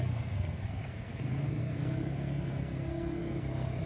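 A motor engine running steadily, a low rumble with a faint higher hum held over it midway.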